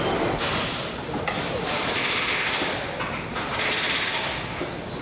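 Truck assembly-hall noise: a steady mechanical din with three bursts of hiss, about one, two and four seconds in.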